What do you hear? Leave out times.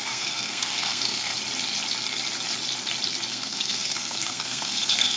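Golden pomfret fillets frying in hot oil in a cast-iron pan, a steady sizzling hiss throughout.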